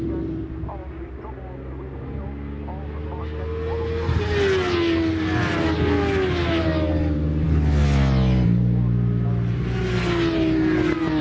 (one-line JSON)
{"title": "Silverstone Circuit, Towcester, United Kingdom - world endurance championship 2002 ... race ...", "date": "2002-05-19 14:00:00", "description": "fim world endurance championship ... the silverstone 200 ... one point stereo mic to minidisk ... some commentary ... bit of a shambles ... poorly attended ... organisation was not good ... the stands opposite the racing garages were shut ... so the excitement of the le mans start ... the run across the track to start the bikes ... the pit action as the bikes came in ... all lost ... a first ... and the last ...", "latitude": "52.07", "longitude": "-1.02", "altitude": "152", "timezone": "Europe/London"}